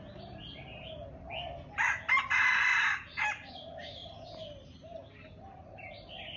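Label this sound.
junglefowl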